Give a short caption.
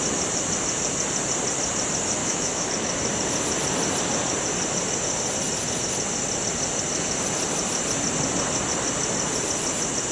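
Crickets trilling steadily over the rushing wash of ocean waves that slowly swells and eases.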